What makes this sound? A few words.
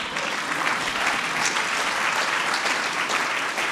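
applause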